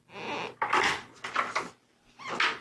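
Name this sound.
handling noise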